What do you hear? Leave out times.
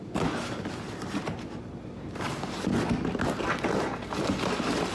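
Packing material in a cardboard shipping box being handled.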